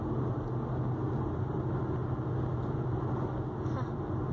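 Steady road and engine noise inside a moving car's cabin, an even rumble with a low hum that holds constant.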